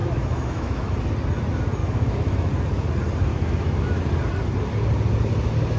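Steady low rumble of road traffic and running vehicle engines, growing a little louder near the end.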